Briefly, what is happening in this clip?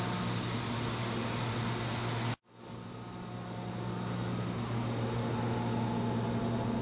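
1990 Kaeser DS200 150 HP rotary screw air compressor running with a steady electric hum.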